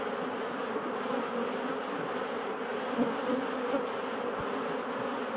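Loud, steady buzzing noise.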